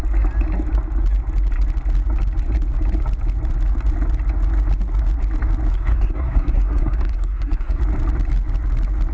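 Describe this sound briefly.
Dog scooter rolling at speed over a dirt and gravel track: a steady low rumble of its wheels on the loose surface.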